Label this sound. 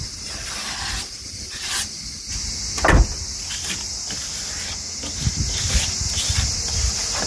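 masking tape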